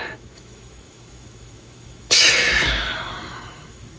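A person breathing out audibly close to the microphone, a sigh-like breath that starts suddenly about two seconds in and fades over a second or so.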